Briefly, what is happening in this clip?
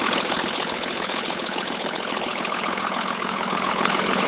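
Cummins 6BT 5.9-litre inline-six turbodiesel with a VP44 injection pump running steadily, warm after about twenty minutes of running, with its cooling fan turning.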